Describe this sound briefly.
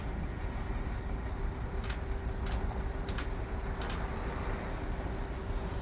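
Flatbed tow truck's engine idling steadily with a constant low hum.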